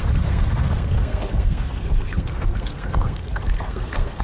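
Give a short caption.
Uneven, gusting low rumble of wind buffeting the microphone.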